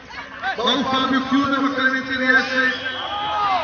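Men's voices talking and calling out, with a single sharp knock at the very start.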